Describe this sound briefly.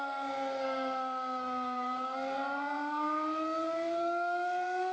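Federal Sign & Signal Model 5A three-phase fire siren sounding an attack signal.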